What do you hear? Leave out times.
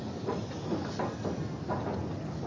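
Steam-hauled passenger train, headed by LMS Black Five 4-6-0 No. 5407, rolling past along a station platform.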